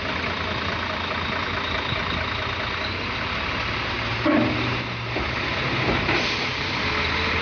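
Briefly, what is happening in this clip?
Heavy diesel truck engine of a Mercedes-Benz Actros hook-lift running steadily under load, driving the hydraulic hook arm as it pulls a roll-off container up onto the truck bed.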